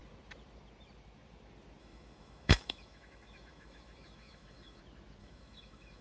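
A slingshot with flat rubber bands is shot once about two and a half seconds in: a single sharp snap of the bands, with a fainter click a moment later.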